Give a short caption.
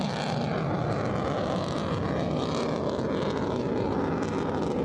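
Sukhoi Su-30MKM fighter's twin AL-31FP turbofans running loud and steady as the jet climbs and manoeuvres overhead. The noise seems to sweep up and down in pitch as the aircraft's distance and angle change.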